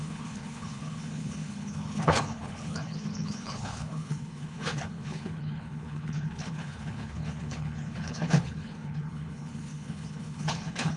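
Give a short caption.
A JCB 3CX backhoe's diesel engine running steadily.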